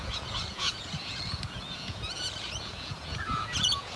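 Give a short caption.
Many short bird calls and chirps over a low rumble with uneven thumps.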